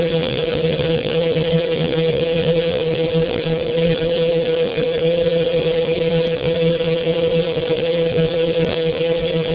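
Dental CNC milling machine running steadily, its spindle driving a thin end mill through a white milling disc, with a constant tone over a hiss.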